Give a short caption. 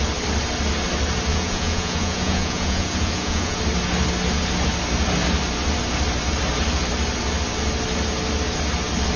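Helicopter cabin noise: turbine engine and rotor running steadily, with a fast low rotor beat under an even hiss.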